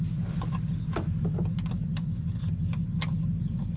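Sharp metallic clicks and knocks from a ring spanner working the 15 mm undertray bolts, scattered irregularly over a steady low rumble.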